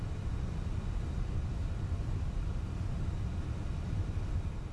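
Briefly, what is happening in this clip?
Steady low rumble inside a moving car's cabin: engine and tyres on a snow-covered road.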